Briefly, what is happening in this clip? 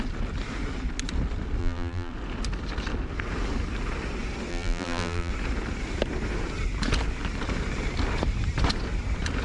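Mountain bike riding down a dirt and gravel trail: wind rushes over the microphone while the tyres roll over the dirt, with frequent short clicks and rattles from the bike and trail.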